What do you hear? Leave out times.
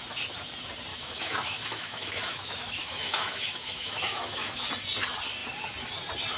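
Small fish frying in masala in a steel kadhai with a steady sizzle. A metal spatula scrapes and clinks against the pan as the fish are turned and coated.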